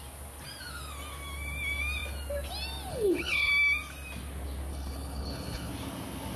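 Several kittens meowing: a run of high-pitched meows between about a half and four seconds in, with one lower, falling meow among them and the loudest calls near the middle.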